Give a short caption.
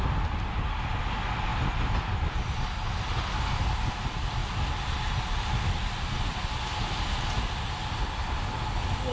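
Steady rush of wind on a bike-mounted camera's microphone while riding a road bike at about 40 km/h, with the hiss of tyres on asphalt underneath.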